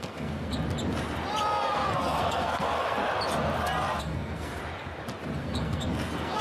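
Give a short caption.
Live basketball game sound: a ball dribbled on a hardwood court, with short sharp bounces over a steady crowd murmur.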